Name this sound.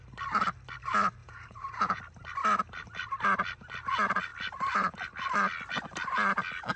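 duck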